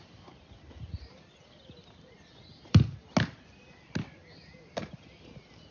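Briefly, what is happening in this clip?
A Gaelic football thudding as it is kicked and caught in goalkeeper gloves: about ten sharp thuds spread out.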